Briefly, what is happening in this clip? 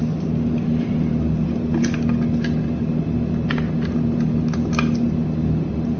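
Scattered small clicks and taps of wires and a plug connector being handled and pulled off a battery pack's BMS circuit board, over a steady low hum.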